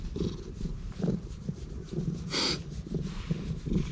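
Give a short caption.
A stray cat purring steadily close up.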